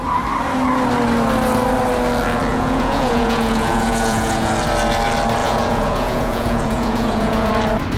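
A pack of BMW E30 race cars driven hard through a corner, several engines at high revs overlapping, their notes sliding up and down as the cars go by, with tire squeal.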